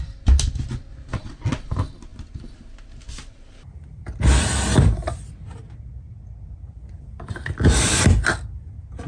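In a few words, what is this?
drill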